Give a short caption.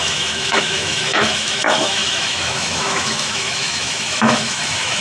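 Butter sizzling steadily in a non-stick frying pan as cabbage-leaf momo parcels are set into it.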